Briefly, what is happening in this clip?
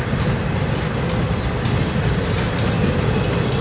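Freight train cars rolling past close by.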